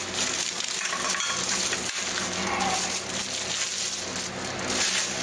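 Plastic wrapping crinkling and rustling as plastic-wrapped backdrop-stand crossbar poles are handled, over a steady low hum.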